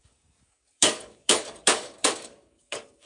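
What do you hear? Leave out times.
Hammer beating on bent sheet steel, straightening it with hammer and dolly.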